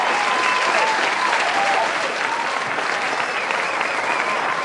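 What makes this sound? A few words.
crowd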